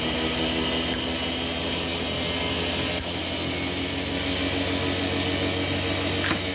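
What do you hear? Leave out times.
1970 Club Car golf cart's 36-volt DC drive motor running unloaded on the bench, fed through its bank of solenoids.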